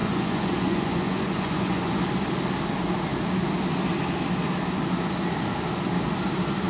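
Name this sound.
traffic noise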